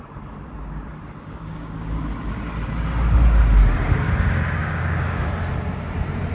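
A road vehicle passes close by, heard through the glass from inside a parked car: a deep engine rumble that builds and is loudest about two and a half to three and a half seconds in, with tyre hiss swelling just after, and traffic noise staying up to the end.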